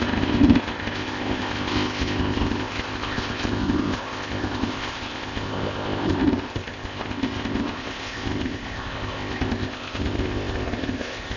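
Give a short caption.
Husqvarna enduro dirt bike's engine running at low revs on a steep downhill trail.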